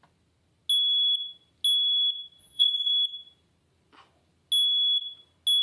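First Alert SA68 smoke alarm sounding on its test button: a high-pitched beep three times about a second apart, a pause, then the next round of three beginning. This is the temporal-three evacuation pattern, showing the alarm's horn works.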